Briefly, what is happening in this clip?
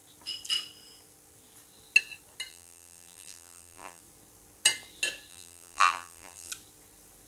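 Metal spoon clinking and scraping against a plate while scooping macaroni.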